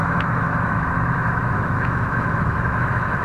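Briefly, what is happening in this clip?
Heavy diesel machinery running steadily at a constant speed: a New Holland CR combine harvester and a semi truck, with a few faint clicks.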